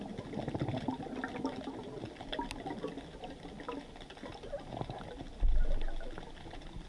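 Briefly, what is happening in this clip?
Underwater sound: a quiet, steady crackling hiss.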